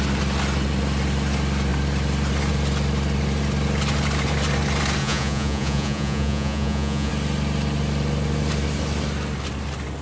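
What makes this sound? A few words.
truck engine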